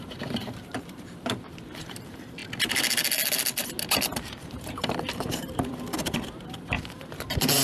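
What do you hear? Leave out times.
Cordless power drill driving a long screw through a wooden gate post, running in several bursts.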